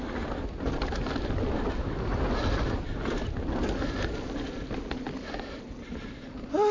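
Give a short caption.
Mountain bike running fast down a dirt singletrack: steady rumble of knobby tyres on hard-packed dirt with wind on the microphone, and frequent short rattles and clicks from the bike over bumps.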